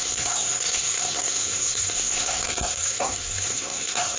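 Chopped garlic, ginger, green chillies and curry leaves sizzling in hot oil in a non-stick kadai while a spatula stirs and scrapes them, with a sharp click nearly three seconds in.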